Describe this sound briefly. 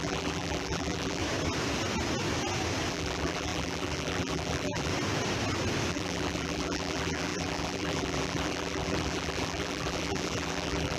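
Flash-flood torrent of muddy water pouring over a waterfall: a loud, steady rushing of churning floodwater.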